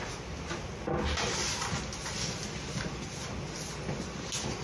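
Soap cutter being cleaned with a plastic scraper: a sharp knock about half a second in, a few light clicks, and a short scrape near the end.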